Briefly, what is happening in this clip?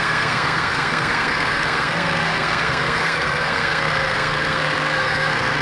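Visitor 6 quadcopter's electric motors and propellers, recorded by its own onboard camera.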